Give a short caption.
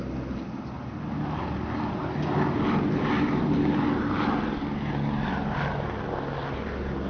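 Boeing B-17 Flying Fortress's four Wright R-1820 Cyclone radial engines droning steadily as the bomber flies past overhead.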